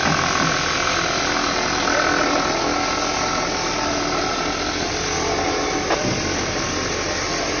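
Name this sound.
construction machinery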